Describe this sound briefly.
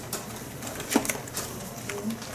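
Scattered light clicks and taps at an irregular pace.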